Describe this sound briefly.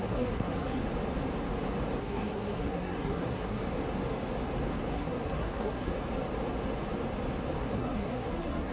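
Steady engine and road noise of a car, heard from inside its cabin.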